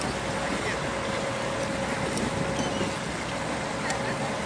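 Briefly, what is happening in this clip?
A boat's engine running steadily with a constant hum, over the rush of wind and sea water.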